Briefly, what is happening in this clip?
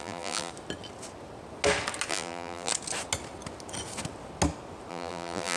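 Sharp wooden knocks at irregular intervals.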